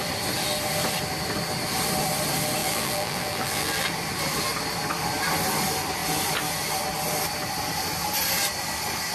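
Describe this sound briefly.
Large sawmill band saw running and ripping wooden planks: a steady, loud mechanical noise with a high hiss from the blade.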